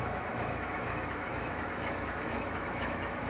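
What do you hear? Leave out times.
YK3180HCNC4 CNC gear hobbing machine running a trial cut: a steady mechanical running noise with a low pulsing hum and a faint, steady high whine.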